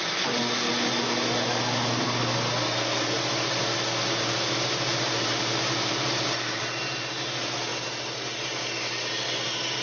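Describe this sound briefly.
Old Jet bandsaw running with a rusty blade, ripping a wooden board lengthwise along the fence.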